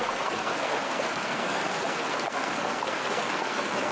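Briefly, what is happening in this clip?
Steady rushing of a mountain stream.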